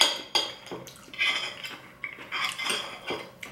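Metal knife and fork scraping and clinking against a ceramic plate while food is cut, in about five short bursts, the loudest right at the start.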